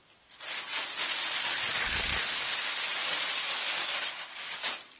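A wooden door shuts with a thud, then a loud, steady hiss runs for about four seconds before fading out.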